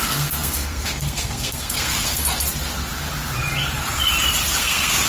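Schnauzers whimpering and whining, with a few short high whines past the middle, over a low steady rumble.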